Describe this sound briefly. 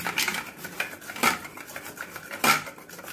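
Wire whisk beating thick cake batter in a stainless steel bowl: a steady scraping of the wires against the metal.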